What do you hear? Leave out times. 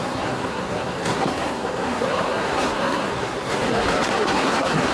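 Creek water rushing over a small waterfall.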